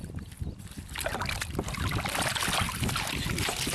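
A large hooked rainbow trout splashing and thrashing at the surface at the landing net, starting about a second in, over a low rumble of wind on the microphone.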